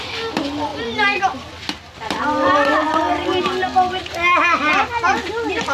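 A spatula knocks and scrapes against a large metal wok while a bubbling coconut mixture is stirred, giving sharp knocks at irregular intervals. Children's voices chatter throughout.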